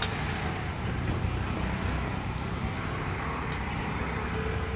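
Vegetables sizzling on a hot flat iron griddle, with a few sharp metal taps of a ladle about a second apart, over a steady low rumble.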